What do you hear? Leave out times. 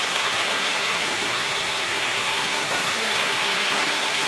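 LBSC Heilan Lassie 3.5-inch gauge coal-fired live steam locomotive running steadily at speed along the track: a fast, even chuffing and rattle that keeps on without a break.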